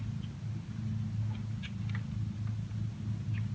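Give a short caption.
Wooden kinetic sculpture turning slowly on its bearings, giving off irregular light clicks and ticks over a faint steady low hum.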